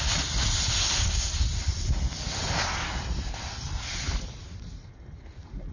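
Air hissing out of a punctured semi truck tire around the plug insertion tool as a rubber plug is forced into the hole, over wind rumbling on the microphone. The hiss drops away about four and a half seconds in.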